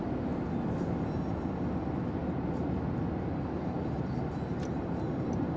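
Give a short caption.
Car driving at steady road speed, heard from inside the cabin: continuous engine and tyre noise.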